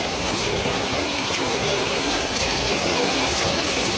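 Lake waves washing onto the shore, a steady rushing noise.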